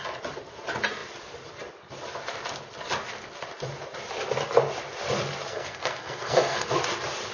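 Cardboard box flaps being pulled open and a tripod in its fabric carry bag slid out of the tall box: irregular rubbing and scraping of cardboard, with louder handling noise near the end.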